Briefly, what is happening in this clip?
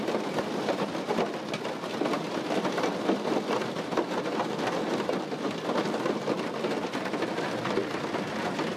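Large hail striking the airliner's fuselage and windows, heard from inside the cabin: a dense, continuous clatter of countless small impacts.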